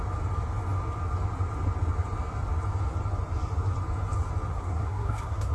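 Propane burner under a kettle-corn kettle running with a steady low rumble, with a few light clicks near the end.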